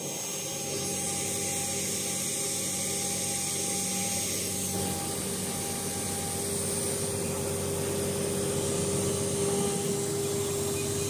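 Small CNC engraving router's spindle running with a fine bit cutting into a copper-alloy disc: a steady machine whine with the noise of the cut.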